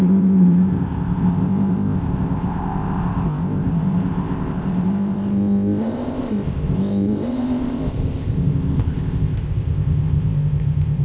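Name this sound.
car engine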